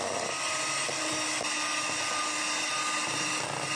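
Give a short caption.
Electric hand mixer running steadily, its beaters whirring through all-purpose cream in a plastic bowl as the cream is whipped.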